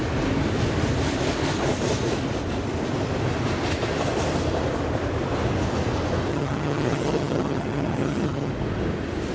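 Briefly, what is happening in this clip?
Double-stack container train's well cars rolling past at speed: a steady, loud rumble of steel wheels on rail, with scattered clicks and clatter from the wheels.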